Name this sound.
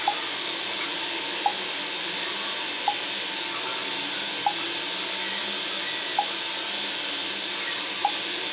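dripping water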